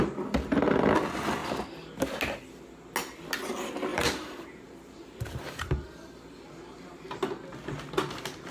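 A packet rustling, then scattered sharp clinks and knocks of a metal spoon and a glass mixing bowl on a kitchen counter.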